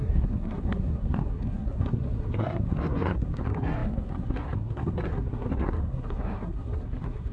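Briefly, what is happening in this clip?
Wind rushing and buffeting over a bike-mounted camera's microphone at road-cycling speed: a loud, steady low rumble with irregular gusts.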